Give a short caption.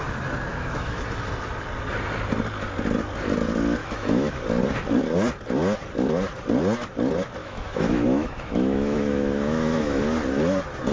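KTM 300 two-stroke enduro dirt bike being ridden hard on a sandy trail. The engine revs up and falls off again and again as the rider works the throttle and gears.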